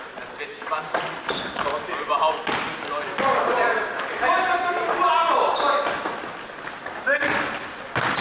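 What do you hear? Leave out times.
Basketball being dribbled on a sports-hall floor, with repeated sharp bounces, short high sneaker squeaks, and players' voices calling out, all echoing in the hall.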